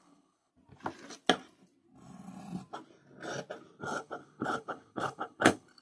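Tailor's shears cutting through shirt cloth on a cutting table, with the rustle of the fabric being handled. There are a couple of sharp clicks about a second in, then a run of short snips in the second half.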